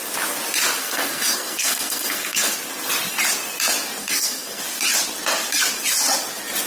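Metal spatula scraping and clacking against a wok as vegetables, meatballs and egg are stir-fried, about two strokes a second, over a light sizzle.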